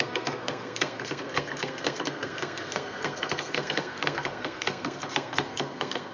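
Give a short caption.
Steel spatulas chopping and scraping rolled-ice-cream mix on a cart's frozen steel plate.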